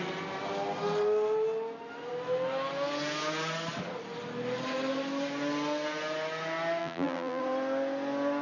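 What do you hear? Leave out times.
Pagani Zonda Revolución's 6.0-litre Mercedes-AMG V12 at full throttle, its pitch climbing and dropping back again and again as it accelerates hard and shifts up through the gears.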